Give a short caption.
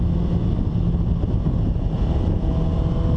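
Heavy wind buffeting on the microphone over a 2005 Suzuki GSX-R1000's inline-four at speed on track.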